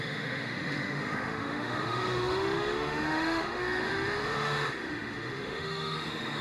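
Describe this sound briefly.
A 160cc pit motard's single-cylinder four-stroke engine racing, heard onboard. The revs climb in repeated rising sweeps and drop sharply several times as the rider shifts or rolls off for corners.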